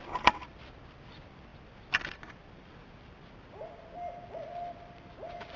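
Barred owl hooting: a run of short hoots starting about three and a half seconds in, leading into a long drawn-out hoot. Two sharp knocks come earlier, about half a second and one and a half seconds in.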